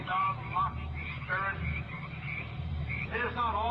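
A distant man's voice slowly declaiming ceremonial lines, muffled and indistinct, in drawn-out phrases over a steady low hum.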